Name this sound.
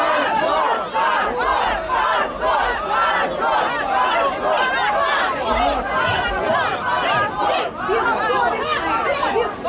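crowd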